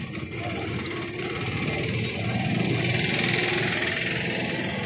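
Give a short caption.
Heavy cleaver chopping fish on a wooden log block.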